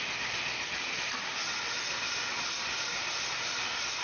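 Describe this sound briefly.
Rebuilt Ford 302 V8 running steadily and unmuffled on an engine stand.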